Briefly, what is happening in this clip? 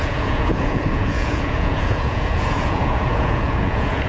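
Wind rushing over the microphone and the mountain bike's tyres rolling on asphalt at speed: a steady, loud rush with a heavy low rumble.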